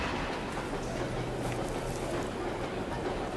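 A train running on the rails: a continuous rumbling noise with a steady low hum, stepping up in loudness right at the start.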